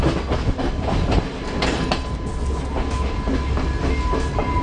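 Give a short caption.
Passenger train running along the line, heard from an open carriage window: a steady rumble with rapid clicking of the wheels over the rails.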